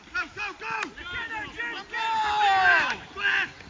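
Men's voices calling and shouting across a football pitch during play, with one long, loud shout about halfway through that falls in pitch.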